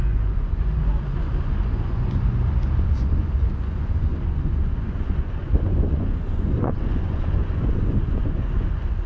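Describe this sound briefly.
Street riding ambience: wind on the microphone and road traffic.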